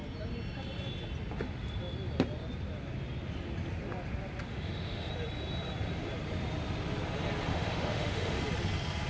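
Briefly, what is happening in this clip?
Busy street-stall ambience.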